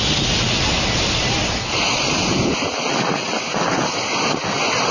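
Storm-force wind and driving rain buffeting the microphone in a dense, rumbling rush of noise. About two seconds in it changes to a thinner wind-and-rain hiss with much less rumble.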